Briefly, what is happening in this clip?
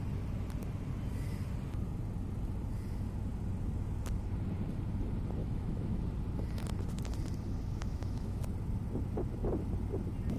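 Ferry's diesel engines running under way: a steady low drone and hum, with the rush of water and air over the open deck.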